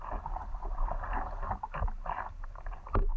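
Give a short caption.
Water splashing and lapping against an inflatable stand-up paddleboard as it is paddled, with many small irregular splashes over a steady wash of water.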